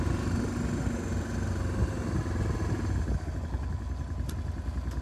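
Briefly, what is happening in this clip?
Old John Deere 6600 combine running steadily, a low engine rumble with a steady high whine over it and a few sharp ticks.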